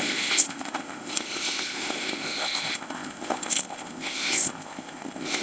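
Light spinning reel, a Fladen Maxximus, being cranked to bring in a hooked trout: a faint mechanical whirring and clicking of the reel's gears, with two short noisy bursts a little past the middle.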